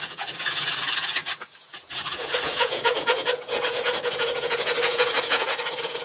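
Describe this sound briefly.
Round file rasping back and forth through a hole in a steel knife blank held in a vise, in quick strokes.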